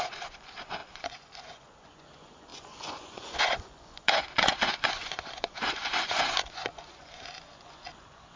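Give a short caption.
Close-up handling noise on an action camera set in the snow: uneven loud bursts of rubbing and scraping of snow and clothing against the camera.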